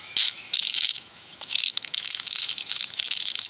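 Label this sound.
candy wrapper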